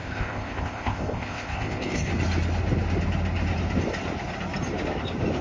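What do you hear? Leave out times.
Heavy diesel construction machinery working.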